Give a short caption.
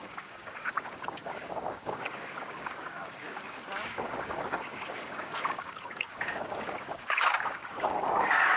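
A kayak moving toward shore with water splashing and lapping against the hull and small knocks.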